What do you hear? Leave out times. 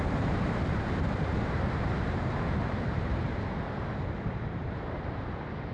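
Onboard sound of a Phoenix 2400 RC motor glider: the electric motor and propeller run at a steady pitch.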